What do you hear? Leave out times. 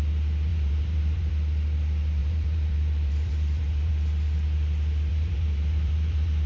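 Steady low drone of a motor running at a constant speed, the pitch never changing.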